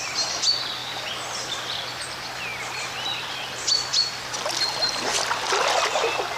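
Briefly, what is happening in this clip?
Shallow river riffle running steadily and faintly, with small birds chirping repeatedly and brief splashes of water now and then.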